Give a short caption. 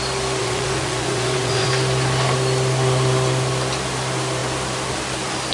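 Steady low hum inside a moving cable car gondola as it runs along the cable.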